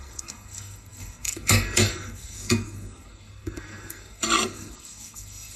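Metal spoon scraping and knocking against a stainless steel pot and a bowl as cooked rice is scooped out and served: a few sharp clicks about one and a half and two and a half seconds in, and a short scrape a little later.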